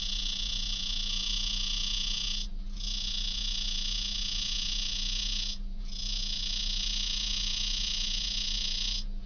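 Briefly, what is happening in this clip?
A power engraving handpiece buzzes steadily at a high pitch as it drives a graver into a coin.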